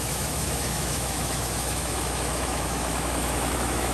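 Tracked rice combine harvester at work in dry rice: a steady low engine drone under the dense rushing noise of its cutting and threshing machinery and the chaff and straw blown out behind it, growing a little louder as the machine passes close.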